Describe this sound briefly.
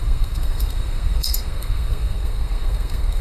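Computer keyboard keystrokes and mouse clicks, scattered and irregular.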